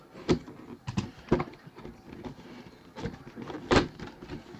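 Cardboard collectibles box being handled and opened by hand, its seal broken: about five sharp clicks and taps, the loudest about four seconds in.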